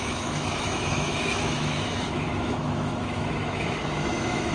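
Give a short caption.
Wood lathe running with a steady motor hum while a flat scraper cuts the spinning wooden spindle, giving a continuous scraping hiss with a few brief sharper scrapes.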